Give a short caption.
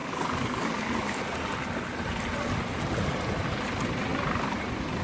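Floodwater sloshing and swirling around legs as people wade through it, with wind buffeting the microphone.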